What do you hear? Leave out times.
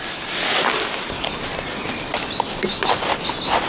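Swiss Army knife blade whittling fresh wood, roughing out the shape of a wooden knife: irregular sharp clicks and scrapes as shavings are cut away. Small birds chirp in the background.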